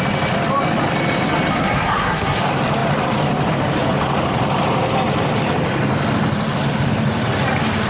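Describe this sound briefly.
A boat engine running steadily at a constant pitch.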